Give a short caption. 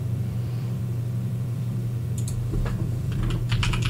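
Typing on a computer keyboard: a couple of single key clicks.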